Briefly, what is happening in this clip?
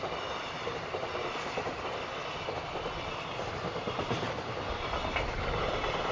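Long JR Freight container train hauled by an EF210 electric locomotive passing close by.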